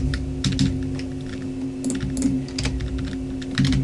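Computer keyboard typing: faint, irregular key clicks over a faint steady low hum.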